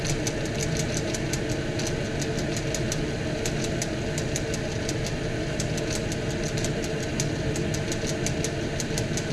Kelmė, Lithuania, ventilation
local cultural center: ventilation hole
Kelmės rajono savivaldybė, Šiaulių apskritis, Lietuva